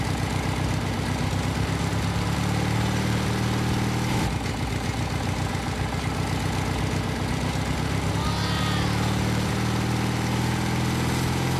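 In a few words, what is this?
toy motor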